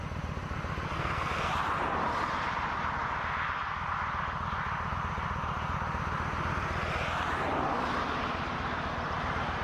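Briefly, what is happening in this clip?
Yamaha V-Star 1300's V-twin engine idling with a steady low pulse, while the rush of passing traffic swells and fades several times.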